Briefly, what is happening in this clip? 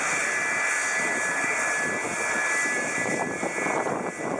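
The twin rear-mounted jet engines of an InselAir MD-80-series airliner run at low power as it taxis and turns onto the runway.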